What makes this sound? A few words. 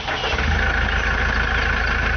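engine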